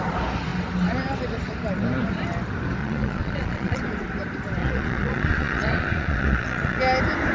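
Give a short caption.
Road traffic on the bridge deck running steadily.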